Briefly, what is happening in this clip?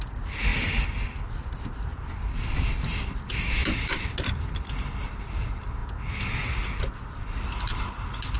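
Hand work in an engine bay: a screwdriver tightening a jubilee clip on a heater hose, with soft rustling and scraping and scattered sharp metal clicks.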